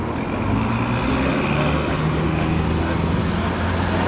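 A steady low engine drone from a passing vehicle, with people talking quietly.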